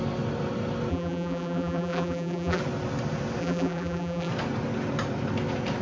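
Brother DCP-L2531DW laser multifunction printer running a copy job: a steady motor and fan noise with a low hum, and a few light clicks as the page feeds through.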